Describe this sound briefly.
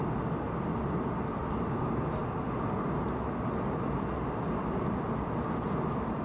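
Airport Railroad express train running at steady speed through a tunnel: an even rumble and rush of wheels on rails, with faint clicks now and then.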